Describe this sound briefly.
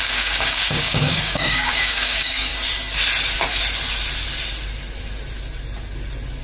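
Water poured into a hot stainless steel kadai of potatoes and onions frying in mustard oil sizzles loudly while a metal spatula stirs and clinks against the pan.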